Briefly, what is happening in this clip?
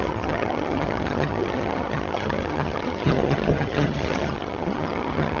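Shallow river riffle rushing and splashing around a plastic kayak, with frequent short splashes and knocks of water against the hull, heard close from a boat-mounted camera.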